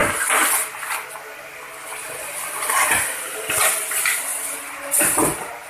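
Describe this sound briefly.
Soft, scattered knocks and rustles as handfuls of water spinach are dropped from a plastic bowl into an aluminium pot of boiling water, over a faint steady hum.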